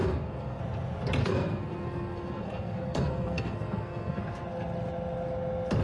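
Hydraulic charcoal briquette tablet press running with a steady machine hum, broken by four loud, sharp metallic clanks at uneven intervals as the press cycles.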